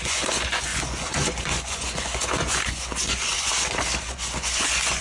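Paper banknotes rustling as they are sorted and counted by hand, with irregular crisp snaps and flicks of the bills.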